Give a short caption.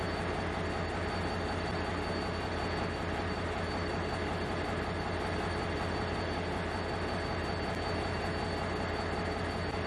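A V/Line A class diesel-electric locomotive running steadily: a deep, even engine drone with a few steady tones over it, unchanging throughout.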